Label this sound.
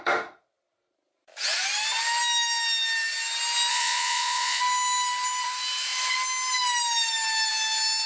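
trim router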